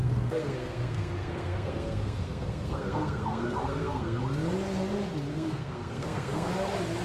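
FPV racing quadcopter's motors and propellers whining, the pitch wavering quickly up and down with the throttle, over a steady low hum.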